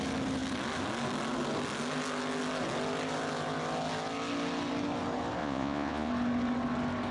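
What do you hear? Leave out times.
Two vintage drag cars, a front-engine dragster and a Crosley-bodied drag car, launch and run down the strip at full throttle. The engine note is loud, gliding and stepping in pitch as they pull through the run.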